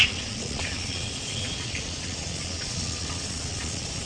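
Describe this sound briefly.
Whole spices and bay leaves frying in hot ghee in a steel kadai: a faint, steady sizzle.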